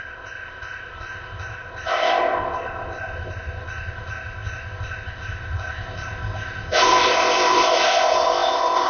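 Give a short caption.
Multi-chime air horn of Canadian Pacific diesel locomotive 4407 sounding the grade-crossing signal as the train approaches: two long blasts, a short one, and a long one.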